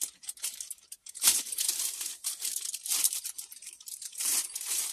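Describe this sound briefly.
Clear plastic poly bag crinkling and rustling as it is handled and pulled open, with irregular small clicks and taps throughout.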